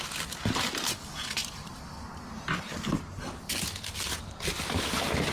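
Hands rummaging through a cardboard box of odds and ends: irregular rustling and handling noise with scattered sharp clicks and knocks as items are picked up and moved.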